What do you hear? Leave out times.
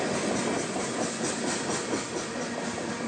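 Loaded coal hopper cars of a freight train rolling past: a steady rumble and rattle of steel wheels on rail, with quick repeated clicking.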